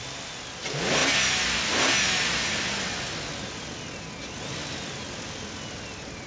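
Truck engine revving hard twice, about a second in and again a second later, then easing off and fading over the next few seconds. A high whine rises and then slides slowly down in pitch several times over the engine.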